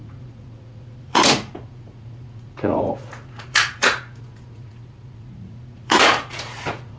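Airsoft pistol fired twice, about five seconds apart, each shot a sharp snap. Between the shots the slide is racked with two quick clicks to cock the gun. A few lighter knocks follow the second shot as the target is knocked down.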